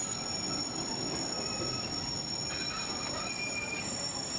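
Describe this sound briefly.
Narrow-gauge train's steel wheels squealing against the rails as the cars round a curve.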